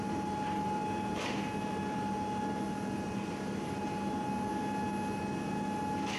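Steady machine hum inside an aircraft cargo hold, with one low and one higher held tone over a hiss. Two brief swishes come through, about one and a half seconds in and again near the end.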